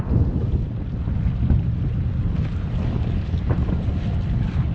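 Distant aerial firework shells bursting: three sharp reports, the first the loudest, over a steady low rumble of wind on the microphone.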